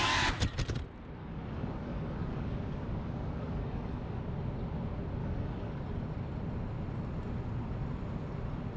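A GePRC Cinelog 35 FPV drone's motors whine with wavering pitch, then a few quick knocks as it touches down and the motors cut out about half a second in. After that comes a steady low outdoor rumble.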